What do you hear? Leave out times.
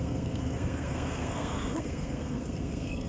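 Shallow sea water lapping and splashing close to the microphone, under a steady low rumble of wind and surf.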